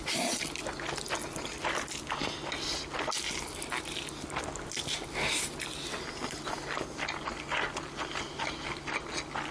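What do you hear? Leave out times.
Close-up eating sounds of a person having bibim-myeon noodles and beef brisket.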